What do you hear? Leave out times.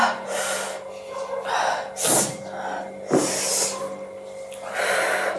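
A woman's heavy, gasping breathing: a string of short, hissing breaths in and out through an open mouth, uneven in spacing.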